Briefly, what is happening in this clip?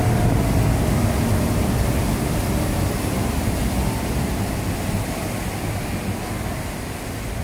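Speedboat engines running steadily, with wind and water noise.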